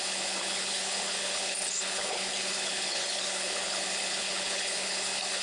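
Fast-forwarded audio: a running vehicle engine sped up into a steady, high, drill-like whine, with a few faint clicks and a louder swell with a brief pitch sweep near the end.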